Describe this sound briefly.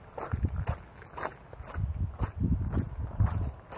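Footsteps of a hiker in sandals on a dirt and gravel trail.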